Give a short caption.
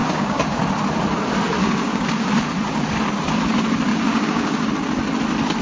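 Small engine of a bamboo train (norry) running steadily under way as the platform rolls along the rails, with a constant drone and no change in speed.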